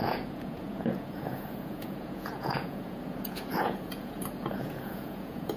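A toddler chewing food, with a few short, sharp clicks and scrapes of a metal fork against the plate, the loudest right at the start.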